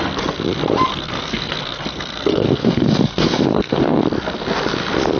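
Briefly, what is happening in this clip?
A baby's hands and body scraping and slapping against a large cardboard box as he climbs it and slides back down.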